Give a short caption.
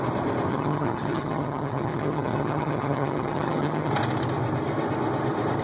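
A truck driving, heard from inside the cab: steady engine and road noise with a continuous mechanical rattle, the unexplained noise the owner is trying to track down.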